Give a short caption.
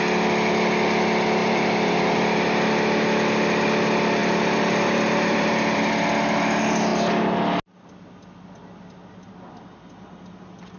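Vermeer BC1000 brush chipper's engine running loud and steady.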